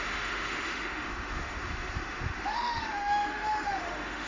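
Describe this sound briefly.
A young child's voice.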